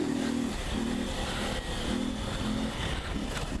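A motorcycle engine running under way, its note coming and going in short spells as the throttle is opened and eased, over heavy wind rumble on the microphone.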